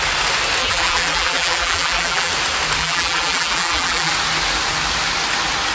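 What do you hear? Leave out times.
N-scale model trains running on Kato Unitrack: a steady rolling hiss of wheels on rail with a faint low motor hum.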